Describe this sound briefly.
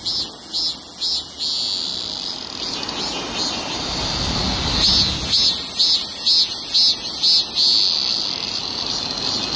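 Cicada singing.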